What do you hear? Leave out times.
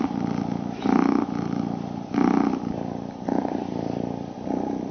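Tabby-and-white kitten purring loudly while being petted.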